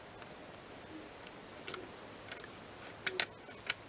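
A few sharp plastic clicks, the loudest cluster near the end: a Nook HD tablet's plastic back cover snapping into its clips as it is pressed onto the frame.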